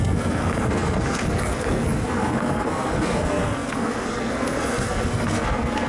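Mountain bike rolling over a dirt trail: a steady rumble of tyres on the ground with small rattles and knocks from the bike, and wind on the microphone.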